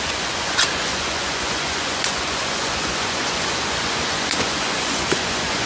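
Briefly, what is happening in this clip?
A hiker walking a rocky trail strewn with dry leaves: sharp clicks of steps or trekking poles on rock, seven or so at uneven intervals, over a steady hiss.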